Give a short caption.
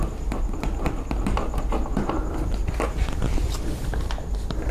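A plastic bottle of Slime tyre sealant being squeezed and handled while it pushes sealant through a tube into a tyre's valve stem: irregular crinkling and small clicks throughout.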